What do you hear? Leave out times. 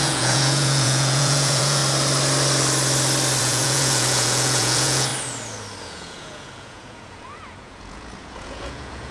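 Farm stock diesel pulling tractor running at full throttle under the load of a pull, with a steady deep drone and a high whine that climbs in pitch.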